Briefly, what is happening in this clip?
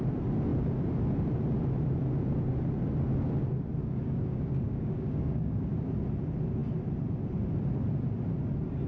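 Steady cabin roar of a Boeing 787-9 flying at altitude, heard from a window seat beside the engine: a deep, even rush of air and engine noise.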